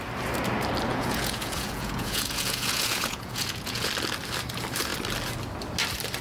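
Fast-food eating sounds: irregular crinkling and rustling of a paper burger wrapper, mixed with chewing and a few sharp crackles.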